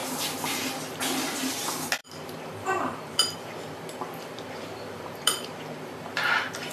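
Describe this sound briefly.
Close-miked eating of cake with a metal spoon: sharp clinks and scrapes of the spoon on dishes, with chewing.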